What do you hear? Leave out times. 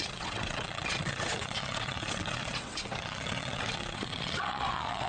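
Steady low engine-like drone of a toy mini tractor pulling a loaded trolley over rubble.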